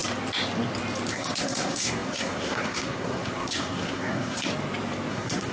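Cooked mud crab being eaten by hand: irregular sharp, wet clicks and crackles of crab shell being picked and pulled apart, with chewing and sucking of the meat.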